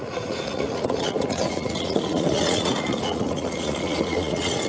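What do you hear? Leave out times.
Tram passing close by: steel wheels running on the rails with rattling and a thin high wheel squeal.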